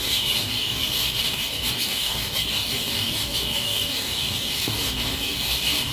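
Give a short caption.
Nigro external-lid pressure cooker hissing steadily as steam escapes through its valve, a sign that it is at working pressure. A couple of faint clicks sound late on.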